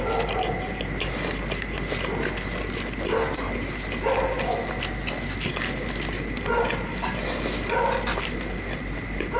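Close-miked eating of dosa by hand: wet chewing and lip smacks with small crisp clicks, in short bursts about every second.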